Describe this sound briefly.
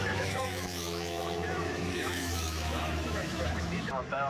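A pack of flat-track racing motorcycles lapping the dirt oval, their engine notes repeatedly rising and falling in pitch as they go by, mixed with a public-address commentator's voice.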